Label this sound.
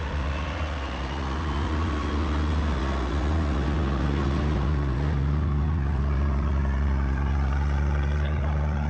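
4WD engine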